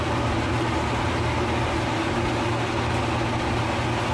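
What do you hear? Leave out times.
Steady low machine hum that holds at the same level throughout.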